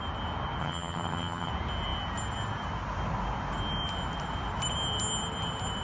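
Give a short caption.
A bell ringing.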